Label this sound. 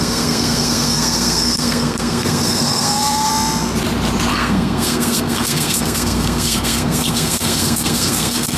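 brush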